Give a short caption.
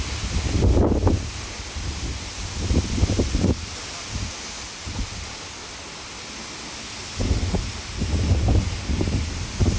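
Wind buffeting the microphone in irregular low gusts over a steady outdoor hiss.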